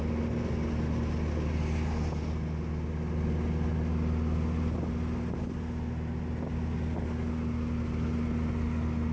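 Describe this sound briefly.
Engine of a 1988 Ford Thunderbird Turbo Coupe, a turbocharged four-cylinder, heard from inside the cabin as a steady drone while cruising.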